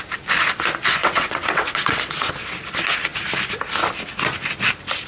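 Crisp crackling and rustling of a clear laminating-sheet pocket and paper as hands press and slide a sheet of paper into the tight-fitting pocket, with many small irregular crackles throughout.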